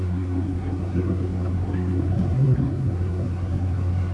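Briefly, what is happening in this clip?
A hand grease gun being worked on a grease fitting of the silo unloader's blower bearing: a few faint clicks and scrapes, over a steady low hum.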